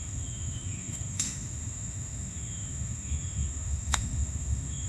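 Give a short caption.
A steady high-pitched insect drone, with short bird chirps.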